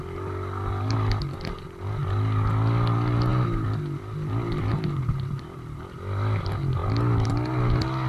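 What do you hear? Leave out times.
Off-road vehicle engine running on a trail, its pitch rising and falling as the throttle opens and closes, with occasional sharp knocks.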